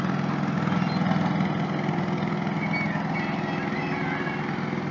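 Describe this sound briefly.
Micro excavator's small diesel engine running steadily under load as the bucket digs soil and turf.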